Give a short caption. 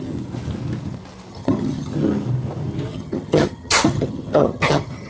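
A man imitating a chicken.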